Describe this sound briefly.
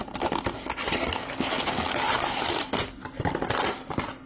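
Foil baseball-card pack wrappers crinkling and being torn open, in repeated bursts of rustling with short pauses between them.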